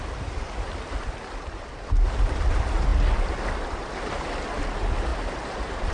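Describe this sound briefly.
Rushing river rapids around an inflatable boat: a dense, steady roar of fast whitewater.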